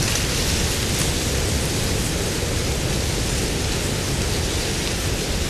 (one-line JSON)
{"title": "neurüdnitz/oderaue: river bank - the city, the country & me: reed swaying in the wind", "date": "2015-12-30 14:24:00", "description": "stormy afternoon, reed swaying in the wind\nthe city, the country & me: december 30, 2015", "latitude": "52.82", "longitude": "14.17", "altitude": "2", "timezone": "Europe/Berlin"}